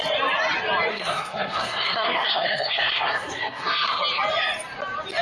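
Indistinct chatter of several people talking at once in a gymnasium, louder from the start.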